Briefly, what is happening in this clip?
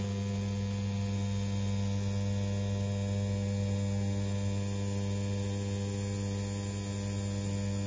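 CNC P6 rotary tattoo pen running at 7.5 volts with a round shader cartridge, a steady electric hum.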